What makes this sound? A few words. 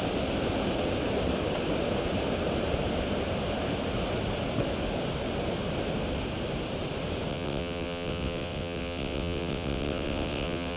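stream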